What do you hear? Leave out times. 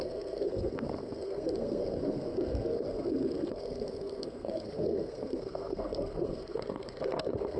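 Muffled underwater sound picked up by a camera held below the surface.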